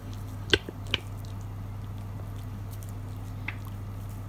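Cat eating dried bonito flakes from a glass dish: quiet chewing and mouth sounds, with two sharp clicks about a second in and a third about three and a half seconds in. A steady low hum runs underneath.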